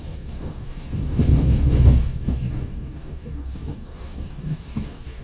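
Running noise of a Class 377 Electrostar electric train at speed, heard from inside the carriage: a steady low rumble of wheels on track. The rumble swells louder for about a second around one and a half seconds in, as another train passes close alongside.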